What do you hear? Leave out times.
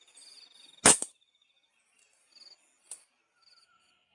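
Crickets trilling in a steady pulsing chorus.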